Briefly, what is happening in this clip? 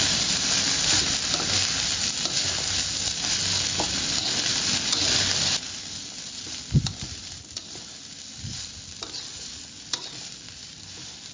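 Fried rice sizzling in hot oil in a wok as a silicone spatula stirs and scrapes it through, with frequent short scrapes and knocks against the pan.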